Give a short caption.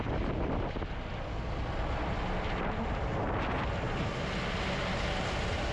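Jeep travelling off-road, heard from inside the cabin: a steady rumble of engine and road noise.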